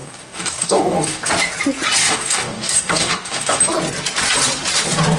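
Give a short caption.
Small dog whimpering and yipping as it jumps again and again at a door, with repeated knocks and scrabbling against the door and its letterbox.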